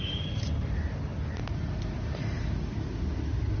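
Steady low mechanical rumble, with a couple of faint clicks about one and a half seconds in.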